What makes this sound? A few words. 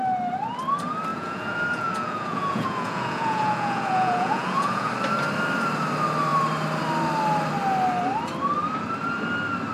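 siren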